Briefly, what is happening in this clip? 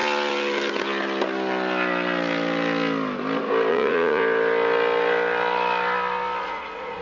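Aprilia RSV4's V4 engine through an Austin Racing aftermarket exhaust, accelerating hard through the gears with the pitch climbing and stepping down at each shift. It passes by at speed several times, the note dropping sharply as it goes past.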